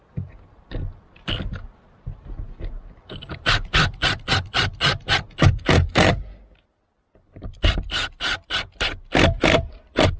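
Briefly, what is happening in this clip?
Cordless impact driver driving a screw into a wooden post to fasten a mounting pipe, hammering in two runs of rapid, evenly spaced strikes.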